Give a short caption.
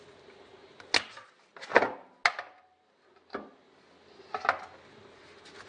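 Thin sheet aluminium (0.016 inch) being rolled by hand around a tube on a wooden bench: scattered clicks, taps and rustles as the sheet flexes and knocks against the bench. A faint steady hum runs underneath.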